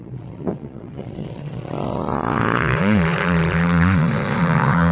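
Small motocross bike's engine revving as it rides close past, its pitch rising and falling with the throttle. It grows loud from about two seconds in and stops abruptly near the end.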